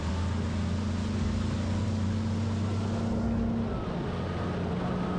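Mercury Pro XS outboard driving a bass boat at speed, a steady run with water rushing past the hull.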